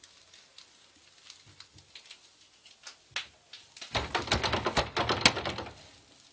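A locked wooden door rattled hard by its handle, a quick run of clattering knocks and thuds for about two seconds starting about three and a half seconds in: the door is stuck and won't open. Before it, only faint small clicks of hands on the door.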